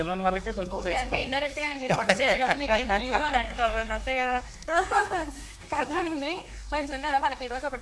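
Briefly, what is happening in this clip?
Mostly talking, with chicken pieces deep-frying in oil in a kadai underneath.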